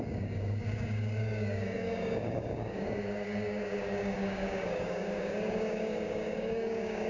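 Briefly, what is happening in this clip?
DJI F450 quadcopter's electric motors and propellers, heard close from the onboard camera.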